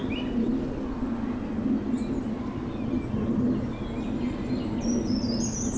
Soundscapes > Nature
20250312 Collserola Cadernera Wind Quiet
Wind, Quiet, Cadernera, Collserola